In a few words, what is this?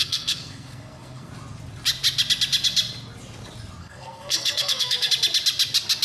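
spiderhunter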